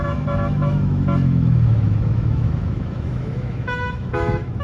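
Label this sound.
bus horn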